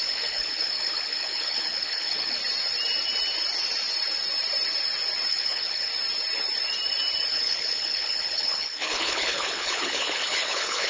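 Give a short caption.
Rainforest ambience.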